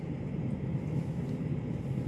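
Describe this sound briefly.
Steady low rumbling background hum, with a few faint taps and clicks from hands handling a clear acrylic stamping block and card.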